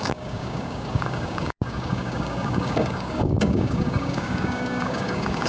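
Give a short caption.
Steady motor-vehicle noise.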